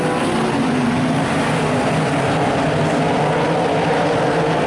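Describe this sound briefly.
A pack of limited sprintcars racing on a dirt oval, their V8 engines running loud and steady together. Several engine notes rise and fall as the cars lap and pass one another.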